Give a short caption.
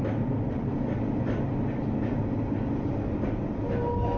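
JR Hokkaido 733 series electric multiple unit running at speed, heard from inside a motor car: a steady low rumble of wheels on rail with light clicks from rail joints.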